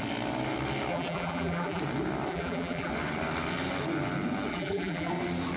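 A pack of racing motorcycles running on the track, several engines sounding together in a steady drone whose overlapping notes rise and fall.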